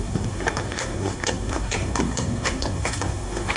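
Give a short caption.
Close-miked biting and chewing of a soft tortilla wrap: a string of short, wet mouth clicks and smacks over a faint, steady low hum.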